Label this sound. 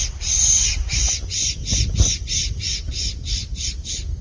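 fox whistle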